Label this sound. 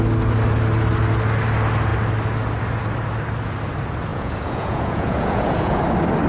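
city traffic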